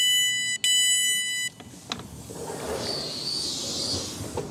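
Door-open beeping of a South Western Railway Class 450 Desiro electric train as its passenger doors open after the Open button is pressed: two long, high, steady beeps that stop about one and a half seconds in. A click follows, then softer hiss and whine of the door gear and the carriage.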